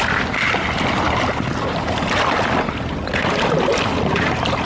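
Wading through shallow, icy water: irregular splashing and sloshing as thin ice is broken up.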